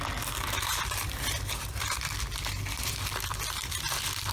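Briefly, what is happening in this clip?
Wrapping paper crinkling and rustling as hands turn and pull at a small wrapped gift, in soft, irregular crackles.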